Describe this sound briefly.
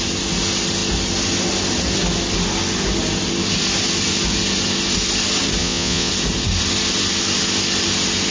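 Steak sizzling in a frying pan over a gas flame, a steady frying hiss, with a steady low hum underneath.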